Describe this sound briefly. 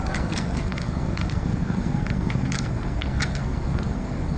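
A cat crunching dry kibble: a scatter of short, crisp crunches at an uneven pace over a low, steady background rumble.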